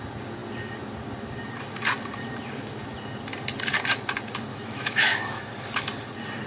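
Sharp metallic clicks and clacks of an M16-style rifle being handled and readied: one about one and a half seconds in, a quick cluster a little past the middle, the loudest soon after and a last one near the end. It is a film soundtrack heard through a TV speaker over a steady low hum.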